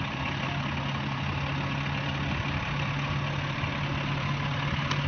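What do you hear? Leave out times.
Pierce fire engine's diesel engine running steadily at low revs.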